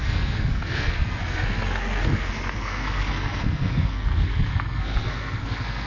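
Wind buffeting the microphone: a steady rushing noise with a deep rumble underneath, over faint voices of a crowd.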